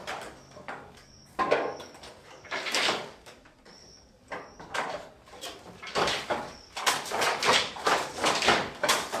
Bukoto, Kampala, Uganda - loom
room with men working on handlooms, recorded with a zoom h2, using 2channelsurround mode